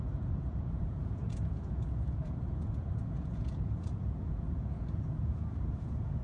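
Steady low rumble inside the cabin of an Airbus A350-900: its Rolls-Royce Trent XWB engines and the airflow over the wing, with the flaps extended for the approach. A faint steady hum sits above the rumble.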